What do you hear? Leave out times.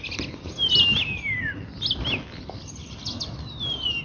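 Wild songbirds calling: clusters of short chirps and three long whistles that slide down in pitch, over faint outdoor background noise.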